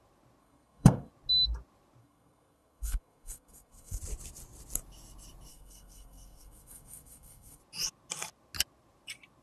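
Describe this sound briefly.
Close-miked lipstick-repair handling sounds: a metal pick and tweezers clicking, tapping and scraping against the lipstick, its plastic tube and small glass vessels, in many short separate strokes. There are longer stretches of soft scraping noise.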